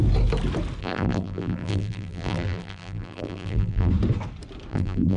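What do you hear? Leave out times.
Irregular knocks and thumps on a small fibreglass boat, some sharp and loud, over a low rumble.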